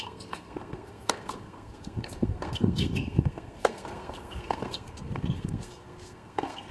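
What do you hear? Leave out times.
Tennis rally on an outdoor hard court: a series of sharp, irregular knocks as the ball is struck by the rackets and bounces on the court.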